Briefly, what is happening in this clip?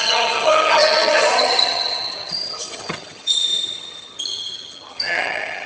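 A basketball bouncing repeatedly on a hardwood court during live play, echoing in a large hall, with voices talking and calling out over it.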